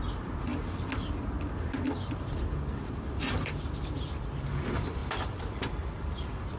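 Ratchet wrench and socket working loose a truck's oil drain plug: a handful of sharp metal clicks, spaced irregularly a second or so apart, over a low steady rumble.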